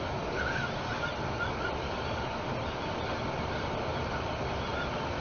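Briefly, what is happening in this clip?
Steady engine and road noise of a Temsa Maraton coach cruising on a motorway, heard from inside the passenger cabin, with a couple of brief faint squeaks.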